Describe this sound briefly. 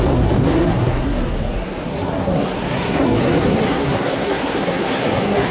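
Ocean surf washing in and out.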